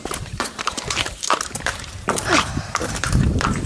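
A pony's hooves stepping on brick paving, with irregular knocks and scrapes close to the microphone.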